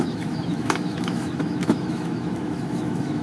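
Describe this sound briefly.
A few sharp knocks.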